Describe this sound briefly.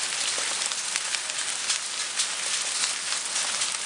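Hail storm: a steady, dense patter of hailstones striking rock and surfaces, thousands of small crackling hits blending into a continuous hiss.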